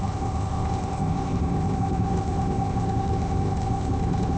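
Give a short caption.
Sikorsky S-76 helicopter heard from inside the cockpit in flight: the steady, loud drone of its twin turboshaft engines and rotors.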